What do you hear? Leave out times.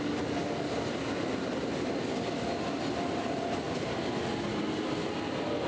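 Electric multiple-unit train moving through the station platforms: steady loud rolling and rumbling noise with wheel clatter.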